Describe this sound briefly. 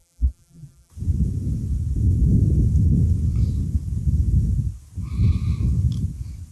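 Low rumbling buffeting on a handheld phone microphone outdoors.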